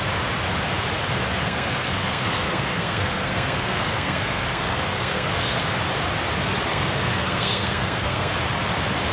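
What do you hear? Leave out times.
Insects droning in vegetation: a steady high-pitched drone.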